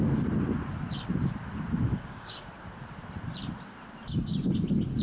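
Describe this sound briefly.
Small birds chirping and singing throughout, many short calls one after another.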